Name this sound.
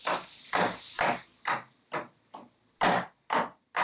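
frame drum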